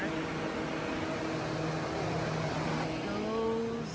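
Two air movers running steadily with a low, even hum, blowing air to dry out a water-damaged attic and ceiling.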